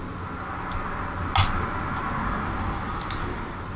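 Computer mouse clicks: one sharp click about one and a half seconds in, then a quick pair of fainter clicks a little past three seconds, over a faint steady hum.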